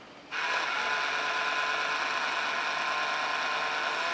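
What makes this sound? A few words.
toy motor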